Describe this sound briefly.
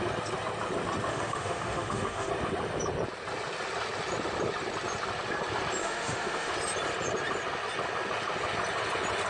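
Small crawler bulldozer's diesel engine running steadily as the dozer pushes rocky soil.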